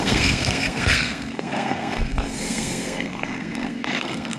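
Small electric propeller motor on a float tube running steadily with a low hum, with irregular rustling over it and two sharp clicks near the end.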